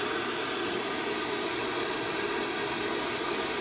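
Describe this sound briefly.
Gas torch flame burning steadily, a constant rushing hiss that never changes in level.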